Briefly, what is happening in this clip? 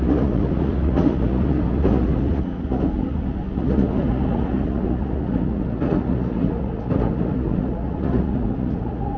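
A JR Central 313-series electric local train running along the track, heard from aboard: a steady rumble and hum with frequent clicks from the wheels on the rails.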